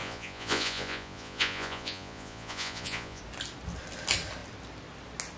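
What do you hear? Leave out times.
Sauce-coated crawfish being cracked and peeled by hand: scattered sharp shell cracks and wet clicks.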